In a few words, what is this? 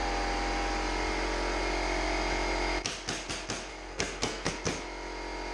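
staple gun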